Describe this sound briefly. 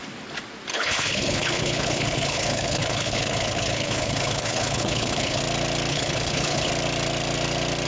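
Small engine-driven water pump running steadily.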